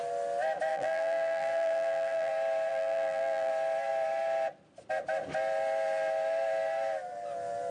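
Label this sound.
steam whistle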